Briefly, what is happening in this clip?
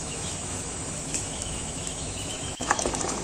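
Pot of plum jam simmering with a soft, even bubbling hiss.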